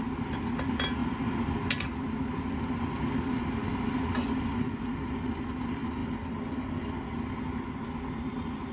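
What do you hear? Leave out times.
A propane gas forge's burner running steadily.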